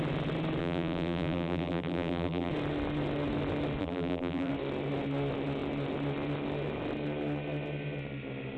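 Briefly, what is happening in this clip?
A tricopter's electric motors and propellers running, heard close up from its on-board camera: a steady buzz whose pitch drifts slightly up and down.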